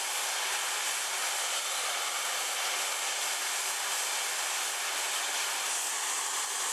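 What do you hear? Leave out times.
Steam hissing steadily from a standing LSWR M7 class 0-4-4T steam tank locomotive.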